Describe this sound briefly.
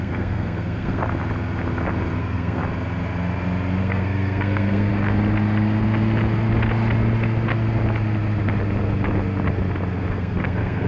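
Honda CBF600S motorcycle's inline-four engine running at a cruise, its pitch rising and falling a little with the throttle, under wind buffeting on the microphone.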